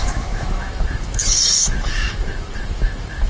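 Starter motor cranking the 1948 Bedford's six-cylinder engine, which turns over without catching after sitting unused for years. There is a short, sharp burst of hissing about one and a half seconds in.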